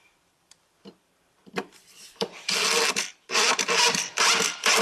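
Cordless drill/driver driving a screw through a black Accuride drawer slide into the wooden case side, its motor running in a string of short bursts that begin about two seconds in, after a few faint clicks.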